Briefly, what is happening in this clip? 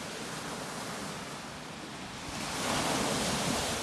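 Lake waves breaking and washing onto a sandy shore, rising and falling in several swells.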